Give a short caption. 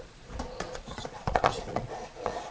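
DVD cases and their packaging being handled: scattered plastic clicks and rustling.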